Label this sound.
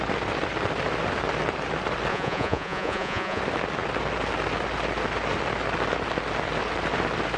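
rain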